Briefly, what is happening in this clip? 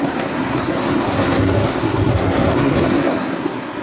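Small surf breaking on a sandy beach.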